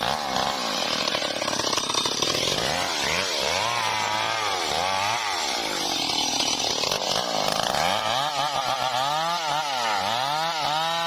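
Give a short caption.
Stihl two-stroke chainsaw cutting into the base of a standing tree trunk.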